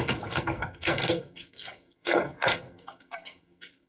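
Chef's knife chopping broccoli on a bamboo cutting board: a quick run of knocks at first, then a few sharper single chops, the loudest about two and a half seconds in, trailing off into faint light taps.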